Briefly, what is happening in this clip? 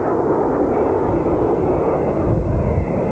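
A formation of North American Harvard trainers flying overhead.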